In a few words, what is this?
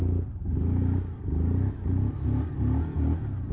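ATV engine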